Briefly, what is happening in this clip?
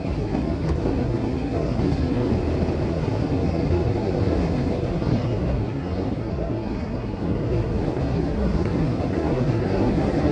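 Motorcycle riding at steady speed: engine hum under loud wind rush and tyre noise, the engine note drifting slightly up and down.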